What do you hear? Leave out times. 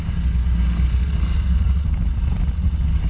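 Suzuki DR800 Big's large single-cylinder engine running as the bike is ridden over a dirt motocross track, the throttle opening and closing, with frequent knocks and rattles from the rough ground.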